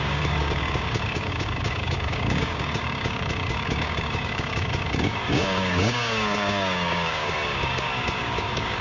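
KTM 250 SX two-stroke single-cylinder dirt bike engine being ridden, its revs falling off the throttle, with a quick rev up about five and a half seconds in before dropping away again. A patter of sharp ticks runs alongside the engine.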